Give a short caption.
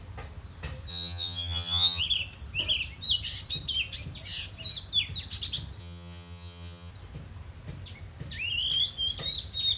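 Oriental magpie-robin singing.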